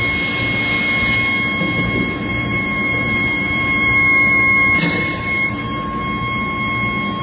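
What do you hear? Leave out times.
Steady high-pitched whine of a foundry induction furnace holding a melt of ductile iron.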